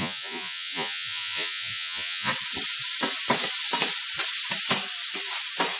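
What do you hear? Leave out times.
Chopped onion, shallots, curry leaves and ginger sizzling as they drop into hot oil in a stainless steel pan, with a metal spoon scraping and tapping against the pan as they are stirred.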